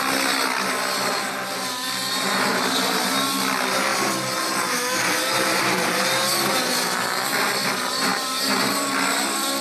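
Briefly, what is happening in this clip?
Nitro RC helicopter's YS 120SR two-stroke glow engine with a Hatori tuned pipe, running at high revs with its rotor in flight.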